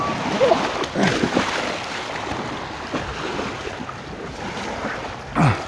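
Small waves washing onto a sandy shore, with wind on the microphone. Near the end comes one short, louder sound that falls in pitch.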